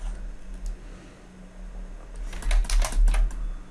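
A quick run of computer keyboard key clicks about two and a half seconds in, over a faint steady low hum.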